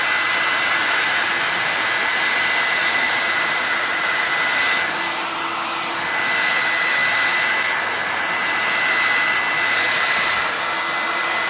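Hair dryer running steadily: a rush of air with a steady high whine from its motor.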